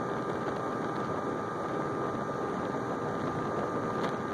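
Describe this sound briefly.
Motorboat engine running steadily at towing speed, mixed with the rush of the wake and wind on the microphone.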